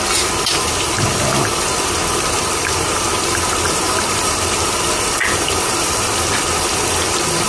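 Thick bolognese sauce simmering in a frying pan over a gas burner: a low steady hiss with a few sharp pops, the loudest about half a second in and another past the middle.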